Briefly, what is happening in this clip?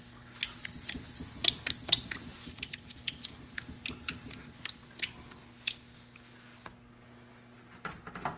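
A soft cloth wiping and rubbing over a freshly polished, varnished wooden hull to lift specks of dust.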